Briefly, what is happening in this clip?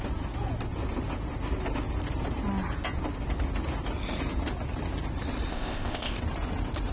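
Inside a moving car in heavy rain: rain on the roof and windows and tyre and road rumble make a steady noise, with scattered sharp clicks.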